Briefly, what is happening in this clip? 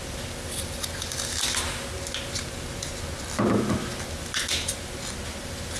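Scissors snipping excess carbon fiber cloth off a landing gear layup: scattered short sharp snips and clicks at irregular intervals.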